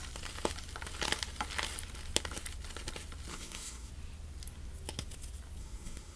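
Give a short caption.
Wet gym chalk dusted with charcoal powder being crumbled and squeezed by hand in a bowl of water: a steady run of soft crunching and crackling, with a few sharper snaps.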